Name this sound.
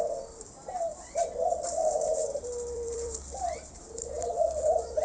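dove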